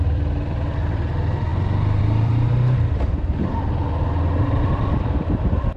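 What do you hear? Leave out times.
Motorcycle engine running just after being started.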